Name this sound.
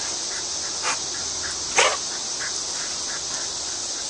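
dog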